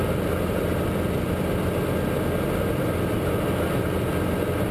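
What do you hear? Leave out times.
Guimbal Cabri G2 helicopter in flight: its four-cylinder Lycoming piston engine and rotors make a steady, unchanging drone, with a faint steady high whine over it.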